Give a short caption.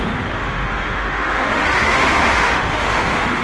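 Road traffic going past close by.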